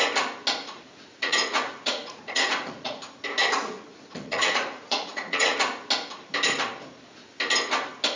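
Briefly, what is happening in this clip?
Hand carpet weaving: a metal beater comb knocking down the knotted rows on a loom.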